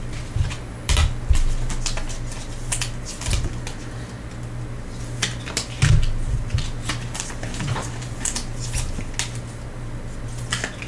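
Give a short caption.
Scattered, irregular clicks and taps from hands working at a desk, with a few louder knocks, over a low steady hum.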